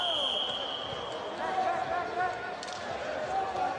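A referee's whistle blown once in a long, steady, high blast lasting about a second and a half, followed by shouting voices of players and spectators.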